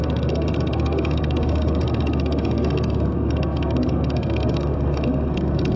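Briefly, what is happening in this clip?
Steady low drone of engine and tyre noise inside a car cruising at motorway speed.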